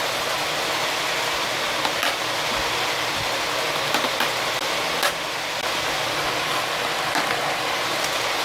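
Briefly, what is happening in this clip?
Powder blush and highlighter compacts being set down one by one into a vanity drawer: a dozen or so sharp, light clicks and taps at irregular intervals, over a steady hiss.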